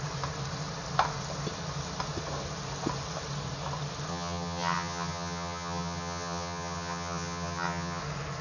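Onions, tomato and green chilli sizzling in a hot nonstick pan as a wooden spatula stirs them, with a few light scrapes and taps of the spatula against the pan over a steady low hum.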